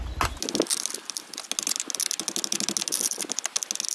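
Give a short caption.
A thin metal rod jabbing and chipping at glassy boron oxide in the bottom of a steel can, breaking it into shards: a few scattered taps.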